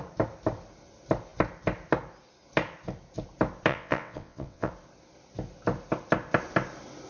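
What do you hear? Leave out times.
Knife chopping on a cutting board.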